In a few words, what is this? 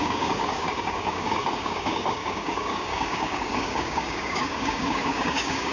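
diesel train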